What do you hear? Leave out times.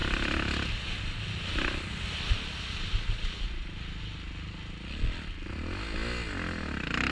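Motocross bike engine at race pace, heard from the rider's helmet camera: the revs climb and drop over and over with throttle and gear changes. Wind rushes over the microphone throughout, with a few short knocks from the bike over bumps and landings.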